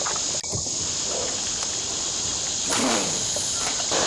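Insects droning steadily in a high-pitched buzz, with a few faint knocks and a brief rustling noise about three seconds in.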